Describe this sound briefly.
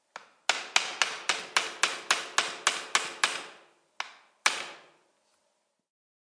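Hammer tapping a new retaining pin through a golf trolley clutch into its axle, metal on metal. One light tap.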